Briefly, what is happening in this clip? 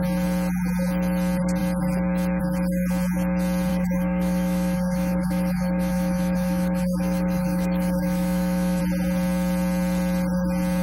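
Steady electrical hum: a low buzzing tone with several higher steady tones stacked above it, unchanging.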